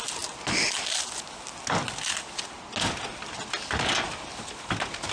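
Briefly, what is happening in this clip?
Percheron mare's hooves knocking on the ramp and floor of a horse trailer as she walks aboard: irregular single strikes.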